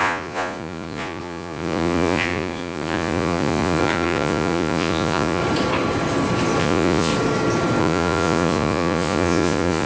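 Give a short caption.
Tyre-rubber factory machinery running, including a two-roll rubber mixing mill: a loud, steady mechanical drone with several held tones, broken by scattered knocks and clanks. The level dips briefly a couple of times.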